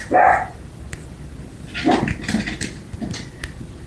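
A puppy barking faintly: one bark about half a second in, then a few quieter yaps between two and three seconds in.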